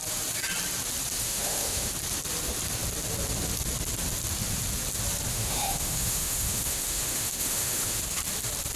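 Steady rain falling on a flooded brick-paved yard and garden plants, with many separate drop hits.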